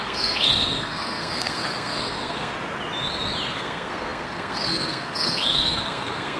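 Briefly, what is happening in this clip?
Several small birds chirping busily.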